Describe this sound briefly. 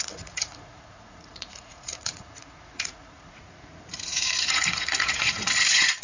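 A spatula stirring thick curry in a metal saucepan.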